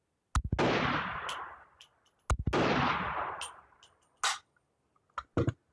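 Two pretty loud shots from a semi-automatic M1 carbine in .30 Carbine, about two seconds apart, each with a long ringing echo under the range's roof. A few short clicks follow near the end.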